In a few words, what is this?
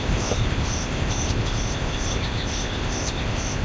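insects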